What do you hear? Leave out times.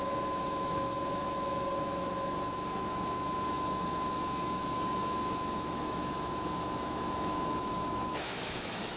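Underfloor air compressor of a stopped Keihan electric train running steadily, with a steady high whine.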